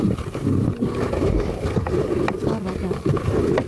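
Footsteps climbing snow- and ice-covered wooden stairs: irregular low rumbling and scuffing, a few sharp knocks and one heavier thud about one and a half seconds in.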